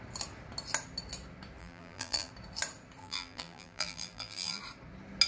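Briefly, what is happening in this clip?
Metal spoon scraping thick batter out of a bowl onto cauliflower florets in a stainless steel bowl, with a string of irregular sharp clicks and short scrapes as the spoon knocks against the bowls.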